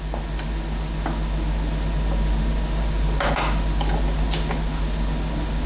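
Sansui FR-D35 turntable with its tonearm swinging back to the rest: a steady low hum with a few faint ticks, then two sharp mechanical clicks close together about three and a half seconds in and a lighter click a second later.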